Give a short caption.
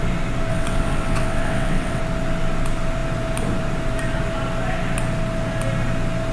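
Room tone.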